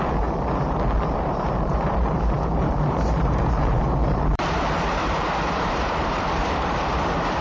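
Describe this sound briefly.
Steady wind buffeting the action camera's microphone, mixed with road noise while riding.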